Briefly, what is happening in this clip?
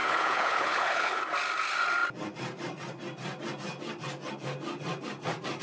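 A wood lathe turning a spalted ash bowl while a gouge cuts the outside and foot.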